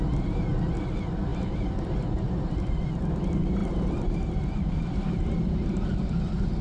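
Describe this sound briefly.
Steady low rumble of wind on the microphone, with the faint whir of a Penn Squall baitcasting reel being cranked on a retrieve.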